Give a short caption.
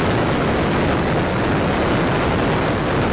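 Steady wind noise from the slipstream rushing over the camera microphone, held out of an open window of a light plane flying at about 110 mph, with the aircraft's engine drone mixed in.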